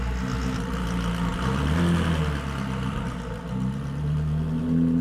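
Ferrari 458 Challenge Evo's V8 running at low speed as the car is brought into the garage, its note stepping up slightly about two seconds in and again near the end.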